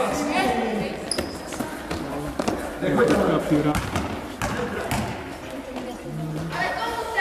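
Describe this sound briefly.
A basketball bouncing and being dribbled on the court floor during a game, with a ball-bounce knock every so often. Players and onlookers call and shout in the hall throughout.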